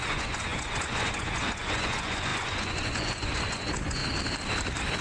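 Steady rushing wind and road noise around harness horses trotting with their sulkies, with the hoofbeats and wheel noise faint beneath it.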